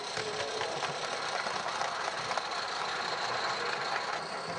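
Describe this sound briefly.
Gauge 1 live steam model locomotive running with its train, a busy rapid rattling beat under a steady high tone.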